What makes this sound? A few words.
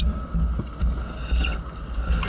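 diver bubbles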